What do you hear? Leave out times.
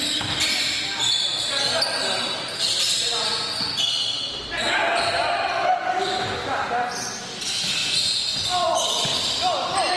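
Basketball game sounds in a large gym: a basketball bouncing on the court floor amid shouts and hand claps, with the echo of the hall.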